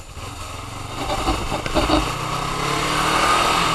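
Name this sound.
motorcycle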